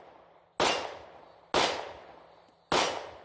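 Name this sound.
pistol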